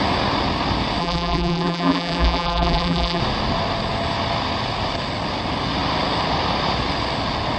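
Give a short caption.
Steady jet engine noise from a twin-engine airliner taxiing.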